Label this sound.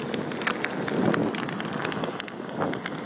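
kite buggy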